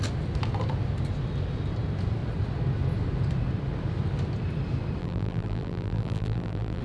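Steady low rumble of city traffic and urban ambience, with a few faint clicks about half a second in.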